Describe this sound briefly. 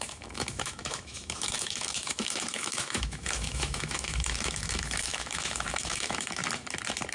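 Holographic mylar zip bag crinkling and crackling as hands pull and tear it open without scissors.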